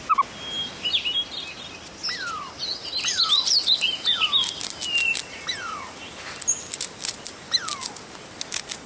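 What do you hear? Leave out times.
Bird-like chirping.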